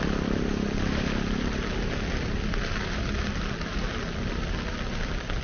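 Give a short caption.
Heavy rain falling steadily.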